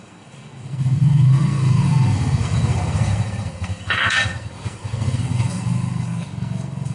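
A low engine rumble, like a motor vehicle running close by, rises about half a second in and continues steadily. A short, sharp ringing clink sounds about four seconds in.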